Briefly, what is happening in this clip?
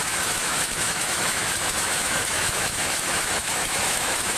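Many powerlooms running together in a weaving shed: a loud, dense, unbroken clatter of the looms' sleys and reeds beating up the weft.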